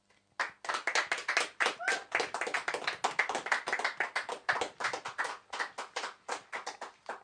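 Applause from a small group of people, each clap distinct rather than blended. It starts about half a second in and dies away near the end.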